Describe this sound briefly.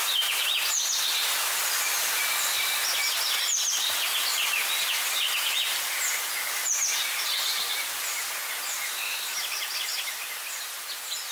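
Birdsong ambience.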